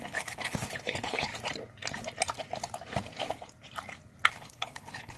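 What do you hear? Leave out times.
A dog eating pasta out of a clear plastic tub: steady wet chewing and licking, full of quick clicks.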